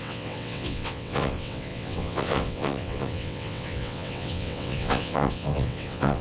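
Corrugated roof sheets knocking and cracking under a man's weight as he clambers across them, about six sharp knocks, most of them in the second half. Under them runs a steady rushing hiss with a low hum.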